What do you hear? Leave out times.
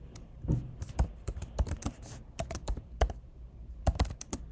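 Typing on a computer keyboard: key clicks in uneven runs and pauses.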